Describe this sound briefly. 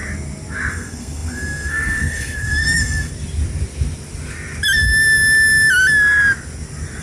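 Ginger-and-white kitten mewing repeatedly: high, drawn-out mews.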